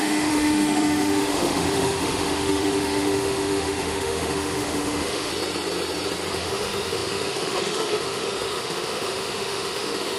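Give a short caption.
Electric home-use combined rice mill running steadily as it hulls and polishes paddy, a continuous motor-and-rotor hum with a steady tone.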